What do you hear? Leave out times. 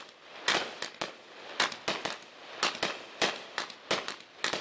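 Black Scorpion Gold Crown, a 30-shot 500-gram consumer firework cake, firing in rapid succession.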